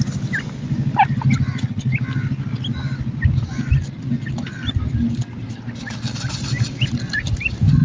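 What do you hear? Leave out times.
Grey francolin chicks peeping.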